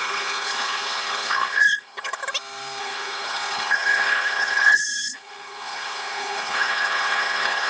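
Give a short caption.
Warco WM180 mini lathe running, turning a 12L14 steel bar at a 0.5 mm depth of cut: a steady motor and gear whine with the hiss of the cut on top.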